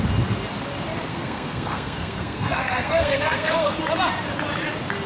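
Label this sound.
voices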